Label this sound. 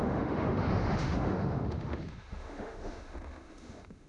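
skis on snow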